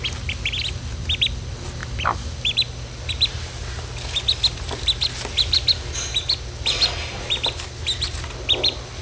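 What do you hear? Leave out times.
Ducklings peeping in short high notes over and over, with the brooding hen clucking.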